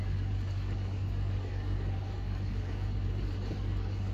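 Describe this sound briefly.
Cummins diesel truck engine running at a steady cruise, heard from inside the cab while driving, with a constant low hum and road noise and no revving.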